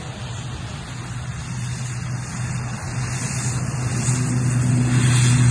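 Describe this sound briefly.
Twin turboprop airliner's engines and propellers droning steadily as it rolls down the runway, growing steadily louder.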